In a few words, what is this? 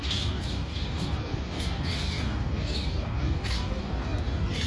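birds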